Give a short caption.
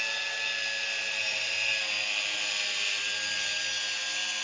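DeWalt circular saw cutting into a wooden newel post.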